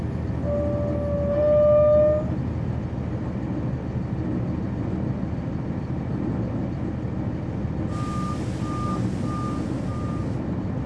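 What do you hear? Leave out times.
Cummins ISC diesel of a NovaBus RTS transit bus running, heard from on board.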